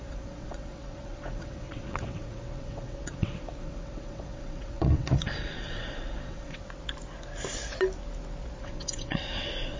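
Close-miked mukbang drinking and eating sounds: soft gulps and mouth clicks, then a single sharp knock about halfway through as the glass mug is set down on the table. Short scraping and rustling noises follow as the wooden fork works through the noodles.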